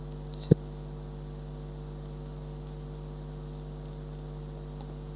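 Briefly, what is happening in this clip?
Steady low electrical mains hum on the recording.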